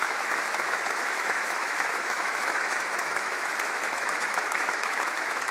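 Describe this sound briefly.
Large crowd applauding, steady dense clapping from a hall full of people.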